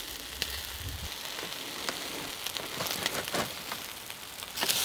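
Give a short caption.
Beef hamburger patties sizzling steadily on a small charcoal grill, with scattered crackles and pops.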